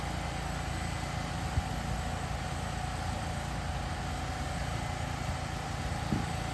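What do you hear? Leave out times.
Diesel engine of a flatbed truck running steadily, with a higher steady whine over it and a few short knocks, as the PODzilla lift frame is moved onto the truck bed.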